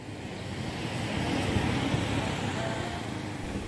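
Steady outdoor background rumble of road traffic, fading in over the first second and a little louder near the end.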